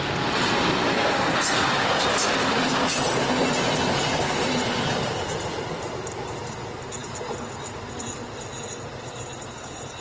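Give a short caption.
Class 471 CityElephant double-deck electric unit passing over a level crossing.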